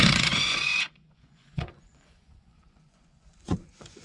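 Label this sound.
impact wrench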